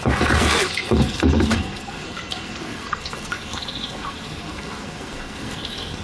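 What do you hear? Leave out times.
Paddle and kayak hull splashing in pool water as the kayak is leaned over onto its side.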